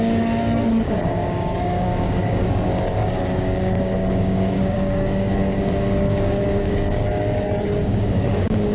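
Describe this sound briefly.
Spec Miata race car's four-cylinder engine heard from on board at high revs under full throttle.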